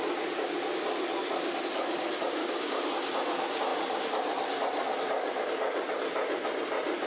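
Model train, a steam locomotive pulling streamlined passenger cars, running on the layout's metal track with a steady rolling rumble of wheels on rail.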